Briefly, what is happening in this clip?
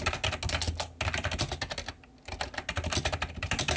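Continuous typing on an iMAGiC G-Keyboard II Echo plunger-switch keyboard: a dense run of key clacks, broken by a few brief pauses.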